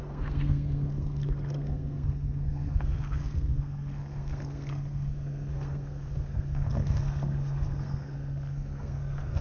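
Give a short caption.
Kayak paddling: paddle strokes and drips on the water with scattered light knocks, over wind rumbling on the microphone and a steady low hum.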